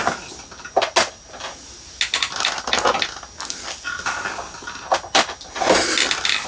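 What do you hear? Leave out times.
Hard plastic CGC graded-comic slabs being handled and set down: scattered sharp clicks and light knocks with faint rustling.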